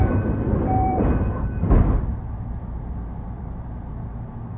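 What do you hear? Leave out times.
Kintetsu 3200 series electric train pulling away from a stop.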